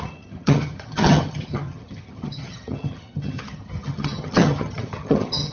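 Large cardboard shipping box being torn and pulled open by hand: scraping and ripping of cardboard and tape, with a few sharp knocks as the flaps are wrenched back, then rustling of packing inside near the end.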